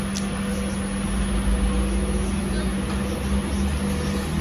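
Steady cabin noise of a Sinara-6254 trolleybus, heard from inside: a low rumble with a constant electrical hum.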